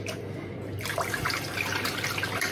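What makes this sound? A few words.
shaving brush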